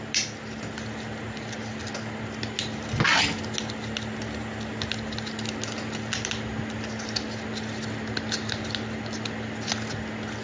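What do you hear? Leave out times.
Plastic robot toy being transformed by hand.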